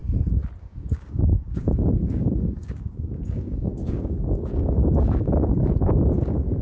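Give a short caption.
Footsteps of a person walking outdoors, with irregular clicks over a low, uneven rumble on the handheld phone's microphone that grows louder after the first moment.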